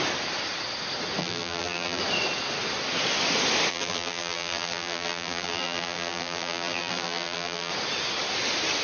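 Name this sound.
ocean waves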